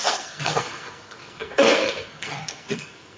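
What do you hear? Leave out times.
Electrical cables being pulled and fed through plastic conduit into a consumer unit by gloved hands: irregular faint scraping and rustling.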